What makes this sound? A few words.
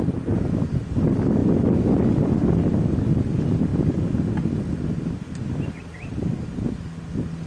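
wind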